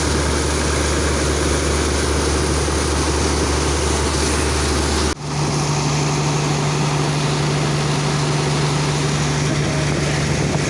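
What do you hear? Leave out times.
Steady hum of a high-power, Japanese-made pump engine, under the rush and splash of high-pressure water jets washing sand out of a barge hold.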